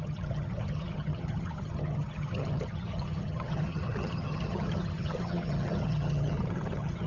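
A small fishing boat under way: its motor runs steadily, low and even, with water rushing along the hull.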